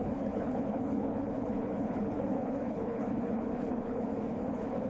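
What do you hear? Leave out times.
Fukuoka City Subway Nanakuma Line linear-motor train running through a tunnel, heard from inside its rear cab.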